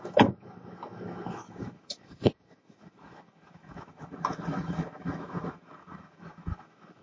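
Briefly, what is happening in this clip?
Large plastic reagent jugs being handled and slid on the shelf of a tissue processor's reagent cabinet: scraping and rustling.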